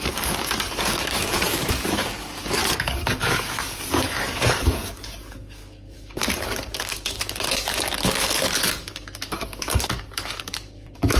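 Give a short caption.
Brown kraft packing paper crinkling and rustling while a cardboard delivery box is handled and unpacked, with scattered knocks of the box and items.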